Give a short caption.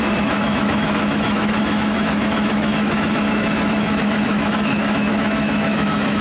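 Sakai ER501F cold milling machine running steadily while it cuts asphalt, a loud continuous machine drone with a strong steady hum.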